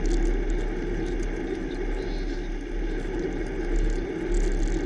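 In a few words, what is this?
wind noise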